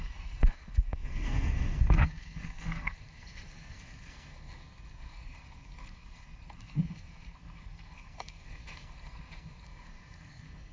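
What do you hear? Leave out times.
Hobie Tandem Island sailing trimaran pushing through chop: water rushing and splashing along the hulls.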